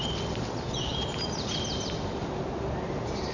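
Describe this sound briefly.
Countryside ambience of small birds chirping and trilling in short, high-pitched phrases again and again.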